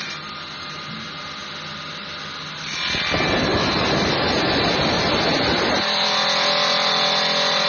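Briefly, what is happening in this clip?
Blind-stone fringe machine running, its electric motor giving a steady hum.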